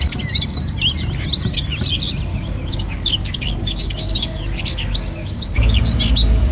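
Small birds chirping: a dense run of short, high chirps that falls away about five and a half seconds in, after which a low hum comes up.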